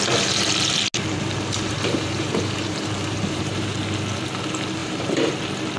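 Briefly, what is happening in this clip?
Chicken frying in oil in a nonstick wok, sizzling loudly.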